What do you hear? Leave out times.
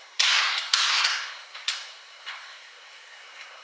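Automatic transmission fluid dripping from the ZF 6HP26 drain hole into a catch pan.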